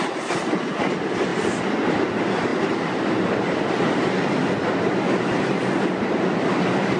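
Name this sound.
subway train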